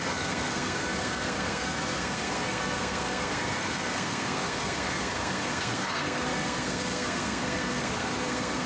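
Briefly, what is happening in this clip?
TCM hydraulic horizontal baler running: a steady hum from its motor and hydraulic pump.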